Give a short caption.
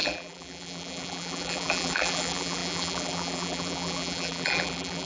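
A plate and dishes clinking on a tabletop: scattered light clinks and knocks.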